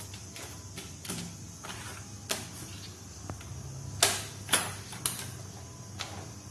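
Scattered taps and knocks as a cat paws at a toy dangling against a cabinet door and jumps down, with three louder knocks close together about four to five seconds in.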